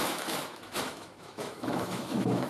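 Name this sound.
plastic wrapping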